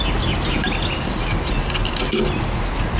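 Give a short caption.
Pieces of split firewood being tossed onto a wood fire in a metal mangal.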